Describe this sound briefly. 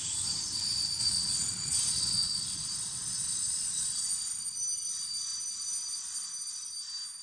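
Freight train of covered sliding-wall wagons passing close by: a rumble of wheels on rail under a high-pitched squeal of several steady tones.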